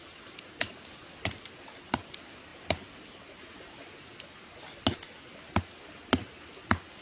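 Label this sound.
wood knocking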